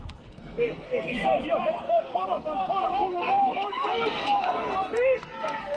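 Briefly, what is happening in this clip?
Rugby players and touchline spectators shouting and calling out over one another, with no single clear voice.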